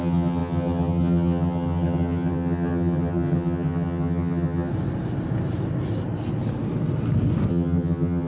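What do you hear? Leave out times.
Steady low road and engine rumble of a moving vehicle, heard from inside its cabin.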